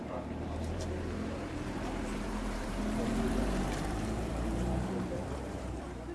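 A nearby engine's low, steady hum swells over a few seconds and fades near the end, with people talking faintly underneath.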